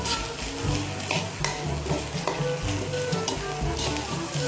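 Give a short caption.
Sardine sisig with green chilies sizzling as it fries in a metal wok, stirred and scraped with a metal spatula, with frequent sharp clicks of the spatula against the pan.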